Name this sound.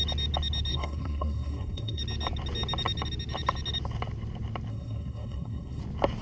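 pinpointer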